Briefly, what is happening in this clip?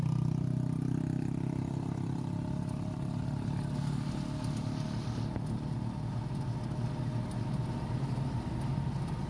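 Motorcycle engine of a becak motor, a motorcycle-sidecar taxi, running on the move, heard from inside the sidecar cab along with road noise.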